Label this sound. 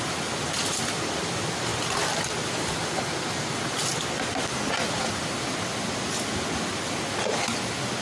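knocks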